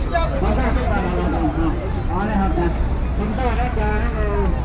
Zhongshan S. Rd., Taipei City - Protest
Protest, Sony PCM D50 + Soundman OKM II